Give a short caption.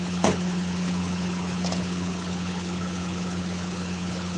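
Steady low machine hum.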